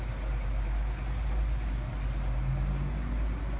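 Car engine running nearby, a steady low rumble.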